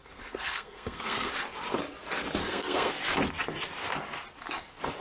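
Cordura fabric bag being handled and folded shut: irregular rustling and scuffing of the stiff nylon cloth, with a few light knocks, the sharpest about three and a half seconds in.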